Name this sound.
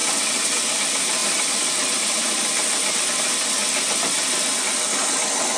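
milling machine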